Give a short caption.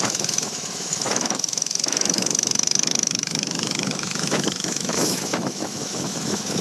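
Mini bike engine running steadily while riding over dirt, with a few sharp knocks scattered through it.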